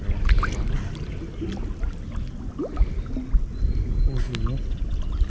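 Lake water sloshing and lapping against a camera held at the waterline, with irregular small splashes over a low rumble.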